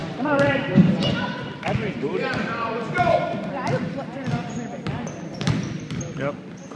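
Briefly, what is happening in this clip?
Basketball being dribbled on a hardwood gym floor, a series of bounces, with voices calling out over it.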